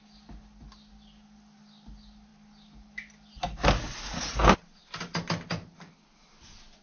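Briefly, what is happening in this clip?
Front-loading washing machine being loaded and set: a string of thunks and knocks as laundry is pushed into the drum and the detergent drawer and door are handled.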